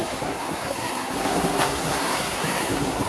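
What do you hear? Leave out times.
Sea surf washing against a rocky shore, with wind buffeting the microphone.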